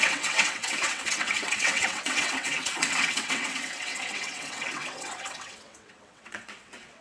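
Hydrogen peroxide solution glugging and splashing as it is poured from a jug into a plastic chemical tank. The pouring stops about five seconds in, followed by a few light knocks.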